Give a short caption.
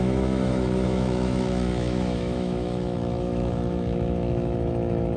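A pair of drag-racing ATVs launching off the line at full throttle.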